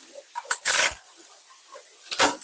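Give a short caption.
Kitchen prep noises.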